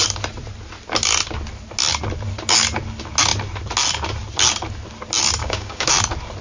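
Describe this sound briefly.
A ratchet wrench clicking as it turns the bolt of a flywheel puller on a Husqvarna 44 chainsaw's stuck flywheel.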